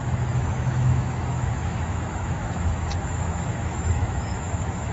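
Insects droning steadily at one high pitch over an even background hiss, with a low rumble that fades out about two seconds in.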